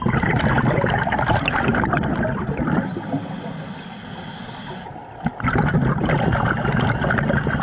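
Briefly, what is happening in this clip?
Scuba diver breathing through a regulator underwater.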